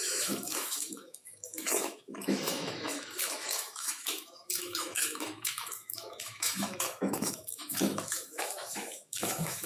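Close-mic mukbang eating: wet chewing and lip smacking as rice and meat curry are eaten by hand, with many short, sharp smacks.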